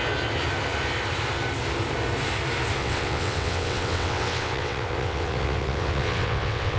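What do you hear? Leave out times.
Jet airliner engines running.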